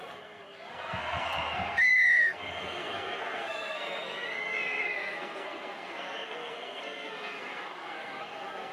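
Rugby referee's whistle blown once, sharp and loud for about half a second, about two seconds in, stopping play. Stadium crowd noise swells just before it and carries on after.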